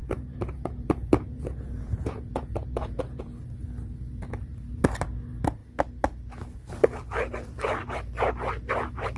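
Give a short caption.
Fingernails tapping and scratching on a cardboard Band-Aid box: scattered sharp taps.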